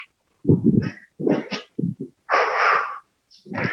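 A person breathing hard in short hissing bursts while moving through squash footwork and swings, with short low thuds of footsteps on the wooden court floor. The sounds come in separate bursts with dead silence between them.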